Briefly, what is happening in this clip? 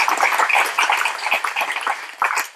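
Small audience applauding.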